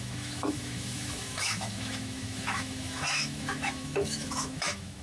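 Steel ladle stirring masala in a stainless steel kadai, scraping and clinking against the pan several times as the tomato masala is fried down (bhuna).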